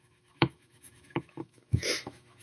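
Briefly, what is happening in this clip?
A wax crayon scratching faintly on paper in short, irregular strokes as a shape is coloured in.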